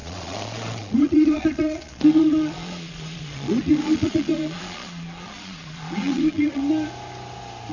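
An off-road 4x4's engine working through mud, its pitch rising and falling as the throttle is worked, with voices over it.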